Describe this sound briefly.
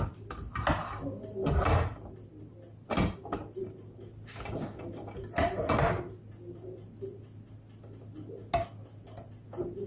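Irregular clinks, knocks and scrapes of metal kitchenware: a pot of béchamel sauce handled on the counter and a metal ladle dipping into it. A faint steady low hum runs underneath.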